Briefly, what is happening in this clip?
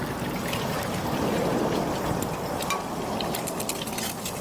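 Eggs frying in hot oil in a pan over a charcoal fire.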